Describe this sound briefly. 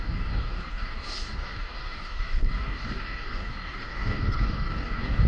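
Electric bike motor whining as the bike speeds up, its pitch rising slowly, over gusty wind buffeting the microphone.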